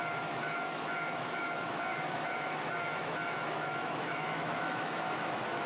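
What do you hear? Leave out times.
Tokyu Setagaya Line 300-series tram standing at the platform.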